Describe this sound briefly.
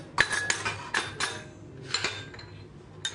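Steel spoon clinking and scraping against a small glass bowl: a run of short, irregular clinks with a few brief scrapes.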